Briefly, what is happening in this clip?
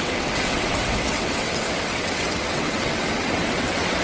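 Swollen, silty mountain river rushing through turbulent rapids: a steady, loud rush of water.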